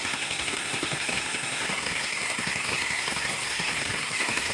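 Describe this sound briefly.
Single-cylinder stationary diesel engine running steadily with a rapid, even chugging.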